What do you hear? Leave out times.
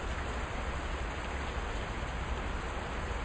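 Steady rain falling: an even, unbroken hiss with no thunder.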